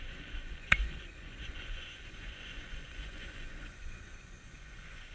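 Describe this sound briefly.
Skis hissing and scraping over hard-packed groomed snow, with wind rumbling on the body-mounted camera's microphone during a downhill run.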